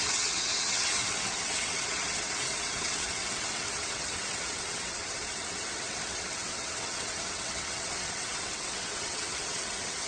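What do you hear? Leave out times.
Chicken pieces sizzling steadily in hot oil in a stainless steel frying pan.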